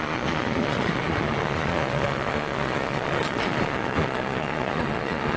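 Large tractor's diesel engine running steadily under load as it pulls a soil-working implement past, with the low rumble of the machinery crossing the field.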